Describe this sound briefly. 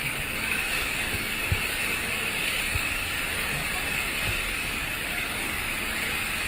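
Indoor pool hall ambience: a steady wash of water noise from swimmers splashing and churning the water, with a few faint knocks.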